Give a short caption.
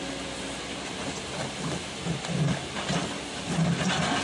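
Kobelco hydraulic excavator's diesel engine running while its bucket shoves a large boulder over rocky ground.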